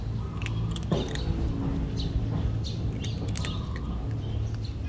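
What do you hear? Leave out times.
Cat crunching dry kibble, a scatter of small crisp clicks, over a steady low rumble; birds chirp faintly in the background.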